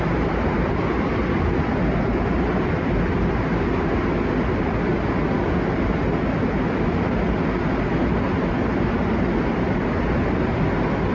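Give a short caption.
Rubber-tyred Montreal Metro train running through a tunnel, heard from inside the car.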